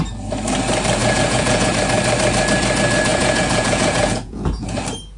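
Vintage Jones M949 electric sewing machine running and stitching through fabric in one fast, even burst of about four seconds, starting about half a second in and stopping near the end. A click comes just before it starts and a knock or two after it stops.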